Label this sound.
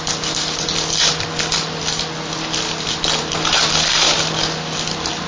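card pack wrapper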